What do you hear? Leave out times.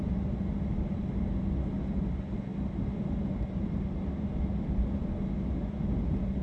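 Steady cabin noise inside a Boeing 737-800 taxiing after landing: its CFM56-7B jet engines running at idle, heard as a low, even hum over a broad rumble.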